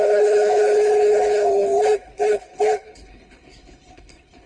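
Steam locomotive whistle sounding a chord of several notes, heard loud from inside the cab: a long blast ending about one and a half seconds in, then two short toots.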